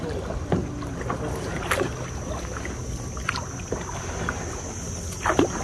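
Kayak paddles dipping and pulling through calm water: a few separate splashy strokes and drips over a faint steady high whine.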